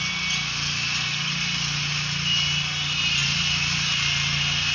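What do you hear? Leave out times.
Small engine of a distant Z-Spray stand-on lawn fertilizer spreader-sprayer running steadily as it crosses the lawn: a constant low hum with a higher buzz over it that swells and fades a little.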